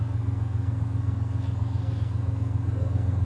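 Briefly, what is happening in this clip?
A diesel-hauled passenger train standing at idle: a steady low drone with an even hum above it.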